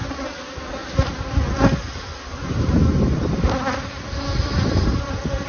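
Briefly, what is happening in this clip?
Honey bees buzzing in a steady hum around an open hive.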